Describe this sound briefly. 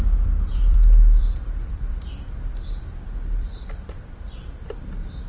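Scattered computer mouse clicks and keyboard key presses, a few sharp clicks spread unevenly.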